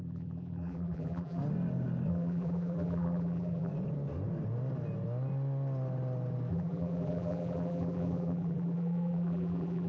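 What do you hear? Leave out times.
Snowmobile engine running at a steady speed.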